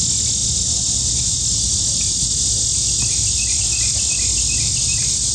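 Steady high-pitched drone of a summer insect chorus, with a low rumble underneath.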